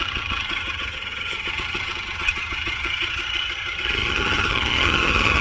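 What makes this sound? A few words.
dirt bike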